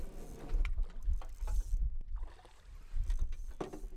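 Scattered knocks and clunks from gear and oar on an inflatable raft, over a low rumble of handling noise, while an angler plays a hooked fish.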